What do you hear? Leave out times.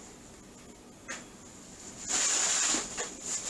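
Kitchen handling noises.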